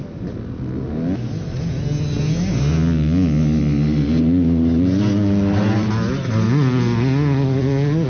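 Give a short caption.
Enduro dirt-bike engines revving hard, their pitch climbing through the gears and dropping again, over and over, as bikes pass one after another, sometimes two heard at once.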